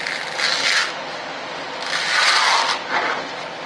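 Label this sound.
plastic bag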